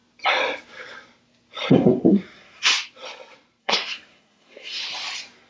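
A 35 lb kettlebell set down on a concrete floor with a dull thud about one and a half seconds in, among short, sharp breaths after a set of presses to failure. A brief cloth rustle follows near the end.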